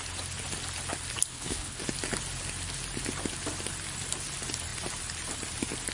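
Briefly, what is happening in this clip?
Steady rain falling: an even hiss with many separate drops ticking through it, over a low rumble.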